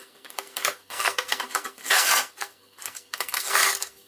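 Cardboard and clear plastic toy packaging being handled: a few separate scrapes and crackles as a cardboard sheet is slid and lifted off a plastic tray.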